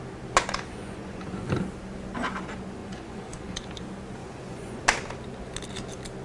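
Metal hand tools and small saw parts handled on a workbench: two sharp clinks, one under half a second in and one about four and a half seconds in, with softer rattles and scrapes between them, over a steady low hum.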